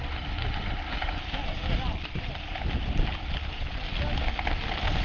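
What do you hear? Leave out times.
Wind buffeting the microphone of a camera on a moving mountain bike, with knobby tyres rolling over a dirt and gravel track.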